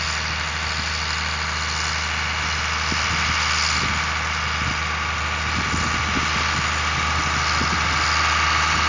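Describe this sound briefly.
Case IH 1455 XL tractor's six-cylinder turbo diesel running steadily under load while pulling a seed drill.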